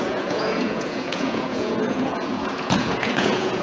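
Futsal ball being kicked and bouncing on a sports hall floor: a few short sharp thuds, the loudest about three and a half seconds in, over a babble of voices from players and spectators.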